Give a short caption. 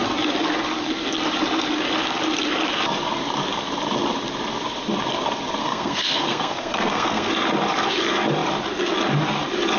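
Hand-cranked metal meat grinder turning steadily, grinding moist sprouted wheat through its cutting plate, with many small clicks and creaks throughout.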